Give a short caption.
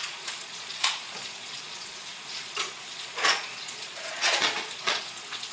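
Potatoes and bacon sizzling steadily in a cast-iron frying pan, with half a dozen short knocks and clatters scattered through.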